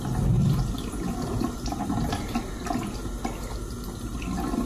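Bathroom sink faucet running in a thin stream, a faint steady splash of water into the basin.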